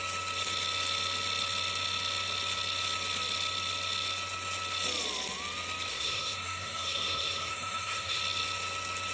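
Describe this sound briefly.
Electric motor driving the Capo Samurai Sixer's two-stage RC gearbox, a steady high whine of motor and meshing gears.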